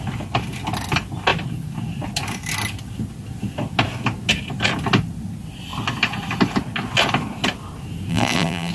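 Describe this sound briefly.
Scattered clicks, taps and light rattles of tools, screws and plastic dash parts being handled while an aftermarket stereo is mounted in a truck's dash, coming at an irregular pace with no steady rhythm.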